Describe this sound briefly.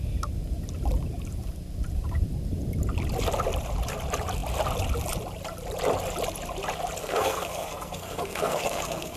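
Water sloshing and gurgling against the hull of a small wooden outrigger boat, irregular and uneven.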